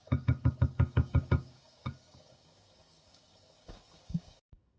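A spoon rapped quickly against a white mixing bowl, about eight knocks in just over a second, then one more knock and a couple of light taps.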